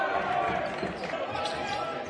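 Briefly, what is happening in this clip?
Indoor basketball game: a ball bouncing repeatedly on a hardwood court, with players' voices and calls echoing in the gym.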